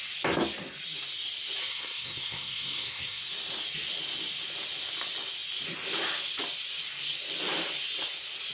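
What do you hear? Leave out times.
A steady high-pitched hiss, with scattered light clicks and knocks.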